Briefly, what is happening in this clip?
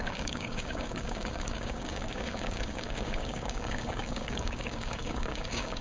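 A pot of mutton curry with potatoes simmering, a steady sizzle and bubble as its thick, reduced sauce cooks down.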